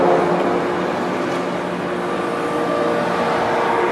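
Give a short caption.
Converted 413-series electric train pulling into a station and passing close.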